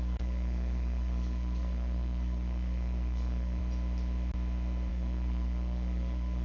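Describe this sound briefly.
Steady low electrical hum, with a thin steady tone above it and three faint clicks.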